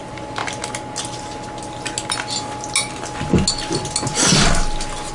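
Chopsticks and forks clicking and scraping against ceramic pasta plates and a bowl in light, scattered clinks, over a faint steady hum. A louder, short breathy sound comes about four and a half seconds in.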